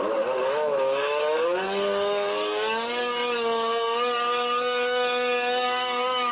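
Snowmobile-engined, nitrous-equipped pulling ATV at full throttle dragging a weight-transfer sled. The engine note wavers at first, climbs about one and a half seconds in, then holds a steady high rev.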